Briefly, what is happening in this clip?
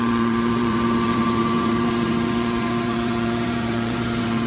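Hydraulic aluminium baler's power unit running: an electric motor and hydraulic pump giving a steady hum with a whine on top.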